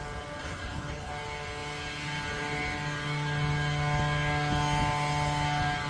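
A steady engine drone with a hum of several even tones, growing louder through the middle and easing off near the end.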